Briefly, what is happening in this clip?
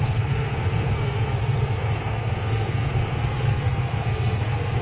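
Heavy military vehicle engines running at idle in a steady low drone.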